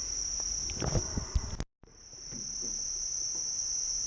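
Steady, high-pitched drone of a chorus of insects, with a few light knocks about a second in. The drone cuts out for a moment near the middle and fades back in.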